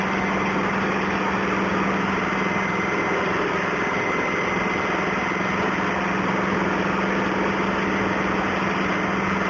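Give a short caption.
Diesel engines of a John Deere and a Swaraj 855 tractor running hard and steadily as the two pull against each other, chained back to back in a tug-of-war. It is one unchanging drone.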